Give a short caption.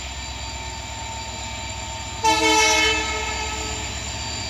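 WDP4 diesel-electric locomotive (EMD two-stroke V16) approaching with a low, steady rumble that slowly grows louder.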